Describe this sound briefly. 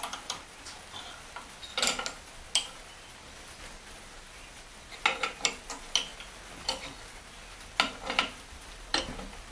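Irregular light metallic clicks and clinks from a steel bar and fittings being handled on a homemade test rig, as the bar is worked against the threaded rod that carries a dial spring balance.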